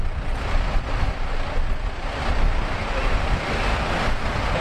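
Fire engine's diesel engine running with a low rumble, mixed with wind buffeting the microphone.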